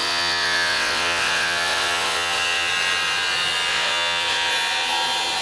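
Angle grinder with a cut-off disc running under load as it cuts through rubber radiator hose: a steady, loud whine whose pitch sags slightly as the disc bites.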